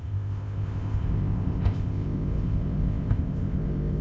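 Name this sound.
traffic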